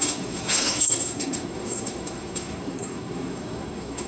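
Light handling noises of a liquor bottle and measuring spoon, a few soft clicks and a brief rustle in the first second, the loudest about a second in, over a steady low hum.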